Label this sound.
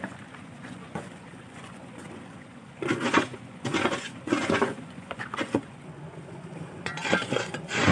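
handling noise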